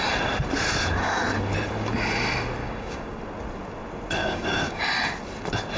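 Rustling in short bursts as rubbish in a street bin is rummaged through, over a faint low hum that fades out about halfway.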